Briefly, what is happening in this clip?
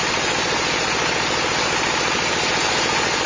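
Engine-driven table circular saw ripping a log.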